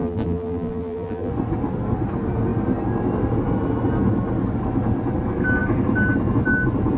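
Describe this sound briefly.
Caterpillar D6 bulldozer working, heard from the cab.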